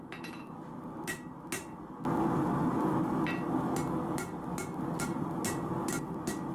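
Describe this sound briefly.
Blacksmith's hand hammer striking red-hot knife steel on an anvil.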